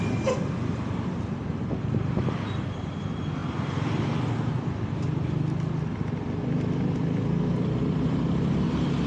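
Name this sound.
air brake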